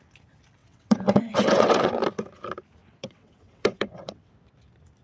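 In-shell almonds, green hulls removed, clattering into a container: a dense rattle about a second in, then a few single clicks as more almonds drop in.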